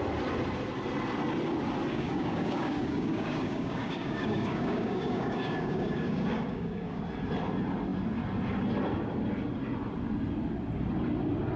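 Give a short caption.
Two Boeing 737-800s, each on CFM56 turbofans, climbing out at takeoff thrust. The first is a steady jet roar with a high whine gliding slowly down in pitch.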